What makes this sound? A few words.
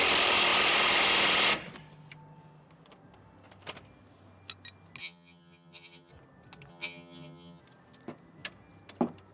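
impact wrench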